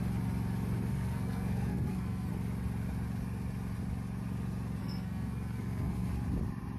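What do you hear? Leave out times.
John Deere D130 riding lawn mower's engine running at a steady pitch as the mower drives across the lawn.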